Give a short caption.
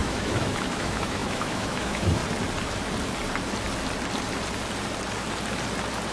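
Thunderstorm: steady rain hiss throughout.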